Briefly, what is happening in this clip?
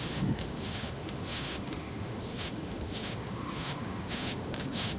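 Aerosol spray-paint can hissing in a quick series of short bursts.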